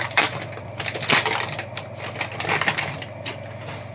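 Foil card-pack wrapper crinkling and rigid plastic card holders clicking as the cards are pulled out of the opened pack, with a sharp click about a third of the way in and smaller crackles near the end.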